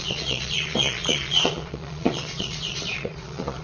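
Feet stepping and landing on a hard floor in the bouncing dance, with irregular knocks, under a run of short, high, falling chirps or squeaks that comes mostly in the first second and a half. A steady low hum sits underneath.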